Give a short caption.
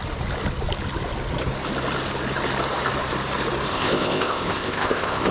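Sea water washing against a rocky shore, an even rushing noise, with a steady low hum underneath.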